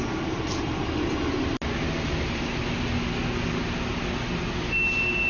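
Steady low rumble and hum of a stopped light-rail train, heard from the platform and then inside the car, with a short high steady beep near the end.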